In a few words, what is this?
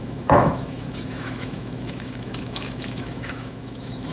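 mixing bowl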